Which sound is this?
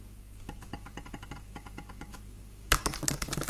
Macbook Keyboard
Macbook Pro Keyboard
computer, keys